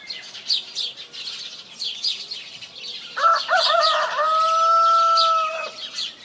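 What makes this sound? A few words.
rooster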